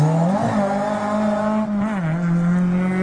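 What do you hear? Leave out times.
Rally cars driven flat out on a tarmac stage: engines revving hard and climbing in stepped pitch through gear changes.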